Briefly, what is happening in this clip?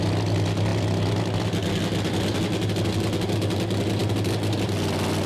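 Nitro funny car's nitromethane-burning 498 cubic inch Hemi V8 running loudly at high power down the drag strip. A steady drone.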